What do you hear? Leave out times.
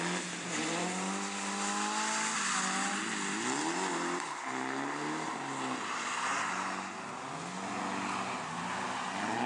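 Nissan S-chassis drift cars (S14, 180SX, Sil80) drifting on wet asphalt. The engines rev up and down over and over as the cars hold their slides, with some tyre squeal.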